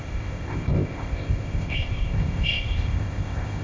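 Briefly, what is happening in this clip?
Steady low rumble of motor vehicles and street traffic.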